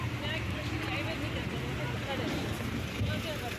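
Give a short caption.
Street ambience: car engines running on the road alongside, with people's voices and an occasional knock.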